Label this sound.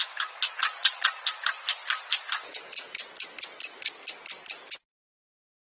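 ticking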